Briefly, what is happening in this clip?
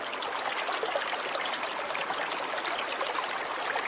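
Small paludarium waterfall running steadily, water trickling over rocks.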